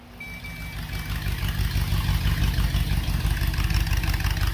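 A 1977 Dodge B200 van's 318 V8 running, growing louder over the first two seconds, then holding steady before it cuts off abruptly.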